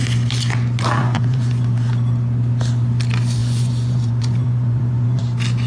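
Sheets of paper rustling and crinkling as they are handled, with a few short clicks and taps, mostly in the first second and a half. A steady low hum runs underneath.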